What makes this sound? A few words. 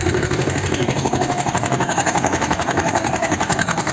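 tractor engine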